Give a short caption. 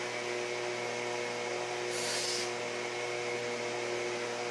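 A steady electrical hum made of several even tones, with a few brief faint noises.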